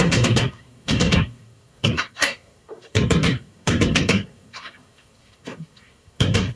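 Mallet tapping a white marble stair tread in several short bursts of quick knocks, bedding the slab into its mortar and bringing it level.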